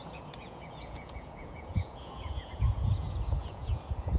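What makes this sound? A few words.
sheep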